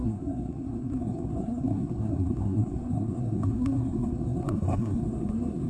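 Steady low rumble of wind on the microphone and road noise while riding a bicycle, with a few light clicks about three to four seconds in.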